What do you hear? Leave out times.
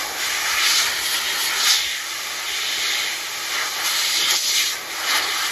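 High-velocity dog grooming dryer blowing through its hose and nozzle onto a puppy's wet coat.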